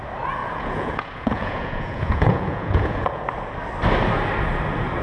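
Skateboard wheels rolling on a concrete skatepark floor, with scattered knocks and thuds of the board; the rolling gets louder about four seconds in.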